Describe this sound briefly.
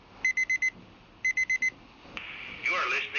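Oregon Scientific WR-602 portable weather radio sounding Weather Radio Canada's monthly alert test: two long, loud, steady alert tones.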